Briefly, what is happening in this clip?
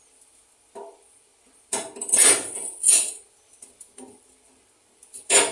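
Irregular metallic clinks and knocks of tools and parts against a gas stove being reassembled, coming in short clusters with pauses between, a few of them sharper.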